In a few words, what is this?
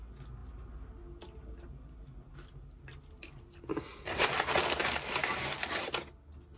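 paper napkin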